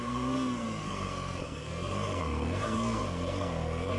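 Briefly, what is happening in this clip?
Motorcycle engine being ridden off-road, revving up and down over and over as the throttle is opened and closed.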